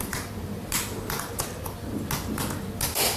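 Laptop keyboard typing: irregular key clicks, a few a second, with one sharper keystroke about three seconds in.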